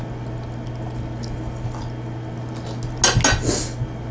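Metal fork on a ceramic dinner plate: two sharp clinks about three seconds in, then a short scrape as it cuts into lasagna.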